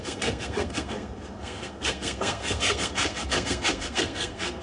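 Serrated kitchen knife sawing back and forth through the clear seal sticker on a cardboard box, in quick rasping strokes several a second, with a brief pause about two seconds in.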